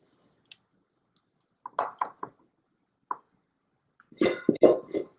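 A spoon scraping and knocking inside a stainless steel mixing bowl as a sticky nut-butter and seed mixture is scraped out into a pan. A few soft knocks come about two seconds in, then a quick run of louder knocks near the end with the bowl ringing.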